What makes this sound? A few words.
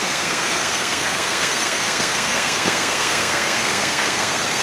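stream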